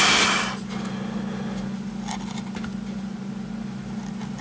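A hand carving tool slicing into wood in one short scraping cut at the start, followed by a few faint taps, over a steady low hum.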